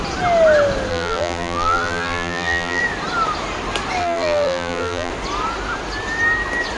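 Emergency-vehicle siren in a slow wail: the pitch climbs to a high plateau and then sinks low before climbing again, about once every three and a half seconds.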